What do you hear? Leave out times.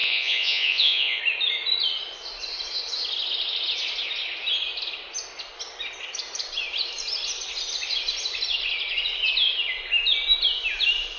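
Several songbirds singing at once, a dense run of overlapping high-pitched phrases that swells and fades, over a steady background noise.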